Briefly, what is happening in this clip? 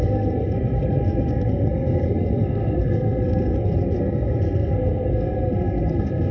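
Jet airliner cabin noise on approach, heard from a window seat beside the wing-mounted turbofan engine: a steady low rumble of engine and airflow with a faint steady whine above it.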